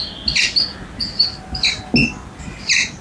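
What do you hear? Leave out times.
Dry-erase marker squeaking on a whiteboard as words are written: a string of short, high squeaks, one per stroke, with brief pauses between letters.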